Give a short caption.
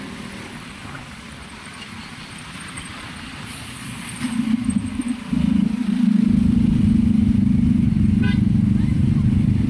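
Low engine rumble of a Yamaha motor scooter and the traffic around it, heard from the rider's seat as the scooter slows through congested traffic to a stop.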